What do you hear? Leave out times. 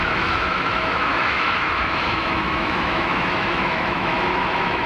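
Airbus A321neo turbofan engines running at idle, a steady rumble with a faint whine.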